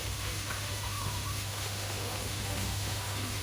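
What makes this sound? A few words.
water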